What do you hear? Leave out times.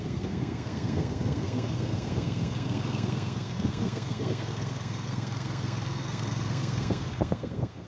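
Steady low rumble and road noise from riding along a paved road.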